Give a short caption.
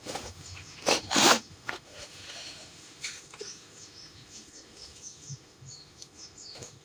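Dry sticks and branches rustling and clattering against a woven plastic sack as firewood is packed into it, with several sharp knocks of wood on wood.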